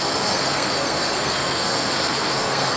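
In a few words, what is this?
insects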